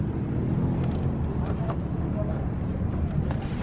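A motor vehicle engine running as a steady low rumble, with scattered knocks and scrapes of a cardboard box being handled on a trailer.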